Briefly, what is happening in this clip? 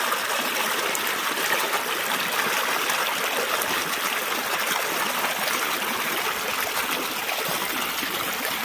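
Shallow water running and splashing over boulders in a small cascade, a steady close-up wash of water noise.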